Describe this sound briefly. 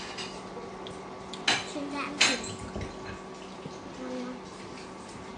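Thin metal spoon clinking and scraping against small stainless steel bowls as scrambled egg is scooped out.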